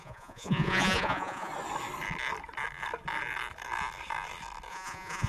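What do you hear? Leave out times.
A diver's exhaled air bubbling underwater.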